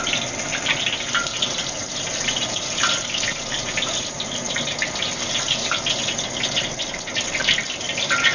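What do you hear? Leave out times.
Breaded chicken pieces deep-frying in a wok of hot oil, sizzling with many small crackles.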